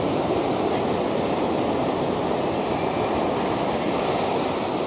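Surf washing onto a sandy beach: a steady, even hiss of breaking waves.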